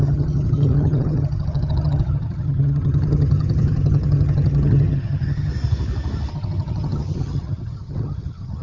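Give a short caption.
Motorcycle engine running with a fast, even pulse while the bike is ridden along.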